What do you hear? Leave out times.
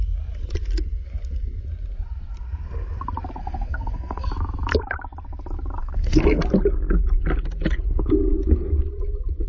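Underwater sound: a steady low rumble of moving water with a faint steady hum of several tones.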